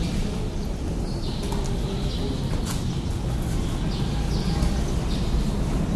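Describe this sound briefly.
Small birds chirping: many short, separate chirps come and go over a steady low background rumble.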